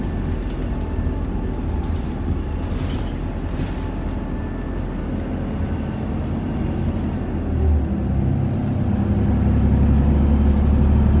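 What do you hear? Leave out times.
Isuzu Erga city bus running along the road, heard from inside the passenger cabin.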